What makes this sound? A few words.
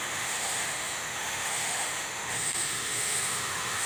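power tool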